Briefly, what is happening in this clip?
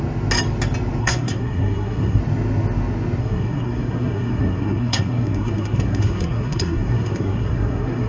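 Glass labware clinking: a glass beaker cover and beakers are lifted, set down and tapped together, giving scattered sharp clinks, most of them in the first two-thirds. A steady low rumble runs underneath.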